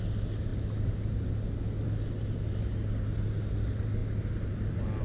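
Boat motor running steadily, a low even hum over a faint rumble of wind and water.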